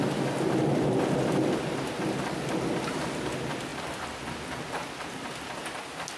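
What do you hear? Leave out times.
Steady rain falling, with scattered sharp drop ticks.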